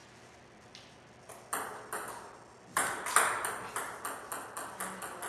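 Table tennis ball clicking back and forth off the paddles and the Joola Tour 2500 table in a rally: a few sharp pocks about one and a half seconds in, then a quick steady run of about three a second from two and a half seconds in.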